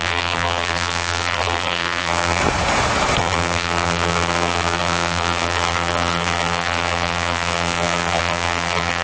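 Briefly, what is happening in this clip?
Motorboat engine running steadily at speed, under the rush of wind and water spray from the hull cutting through the river.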